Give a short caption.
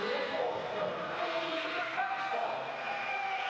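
A voice over a public address system, echoing in a large hall, with some applause.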